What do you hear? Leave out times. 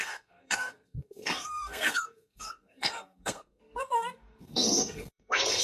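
African grey parrot mimicking a man's chronic COPD cough: a string of short coughs and wheezes.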